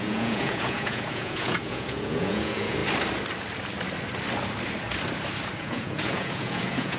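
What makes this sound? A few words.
vehicle engine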